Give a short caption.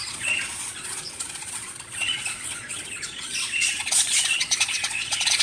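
A flock of caged budgerigars chattering and squawking, with wings fluttering as birds move about.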